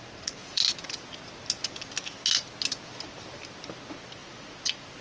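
Small screwdriver tip clicking and tapping against the plastic case of a pocket power bank as it is probed for a way in: a few sharp separate clicks, the two loudest about a second and two seconds in.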